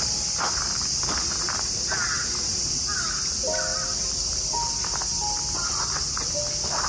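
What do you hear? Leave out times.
Cicadas in a steady, high-pitched chorus, with footsteps on a gravel path.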